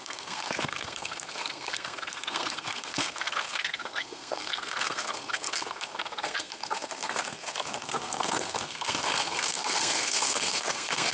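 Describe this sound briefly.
Chukar partridge calling a long run of rapid clucking notes.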